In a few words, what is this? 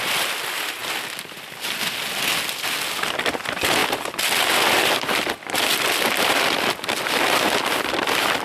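rustling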